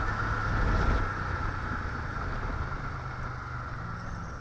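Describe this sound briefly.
Cruiser motorcycle engine accelerating through the gears.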